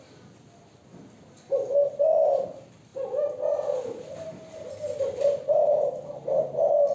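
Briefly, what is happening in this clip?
Young hen spotted dove of the Malaysian strain cooing in low, short coos.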